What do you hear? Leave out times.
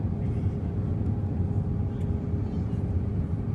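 Cabin noise of an Airbus A320 airliner descending on approach, heard from a window seat over the wing: a steady low rumble of engines and airflow with a constant droning tone in it.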